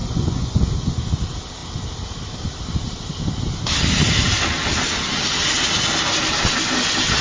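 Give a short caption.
CNC plasma cutter torch cutting sheet steel.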